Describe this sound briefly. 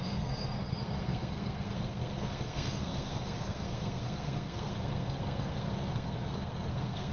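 1996 NovaBUS RTS-06 transit bus under way: its Detroit Diesel Series 50 diesel engine runs with a heavy low drone while the Allison V-Drive transmission gearing whines. The whine rises and falls in pitch several times as the bus gathers speed and slows. The uploader takes this gearing noise as a sign of a worn bus on its last legs.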